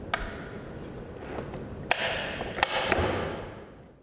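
The magnesium-alloy blade guard of a handheld concrete saw being unlocked and swung by hand to a new angle: three sharp metallic clicks, with a short scraping slide between the second and third.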